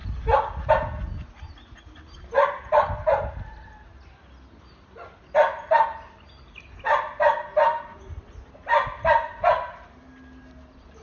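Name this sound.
dog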